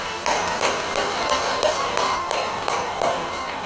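Congregation applauding, with one person's claps loud and close to the microphone at about three a second. The clapping stops a little after three seconds in and the applause dies away.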